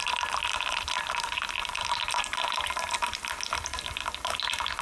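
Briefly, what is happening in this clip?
Brewed coffee trickling in a thin stream from the spigot of a Belgian balance siphon coffee maker into a stainless steel mug: a quiet, steady pour with a light patter of splashes.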